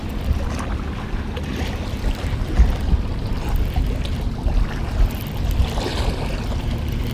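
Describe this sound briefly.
Steady wind rumble on the microphone with small waves washing against the jetty's rocks.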